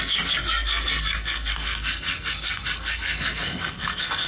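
Stifled snickering laughter: a quick run of short breathy pulses, about five a second, that slowly dies down.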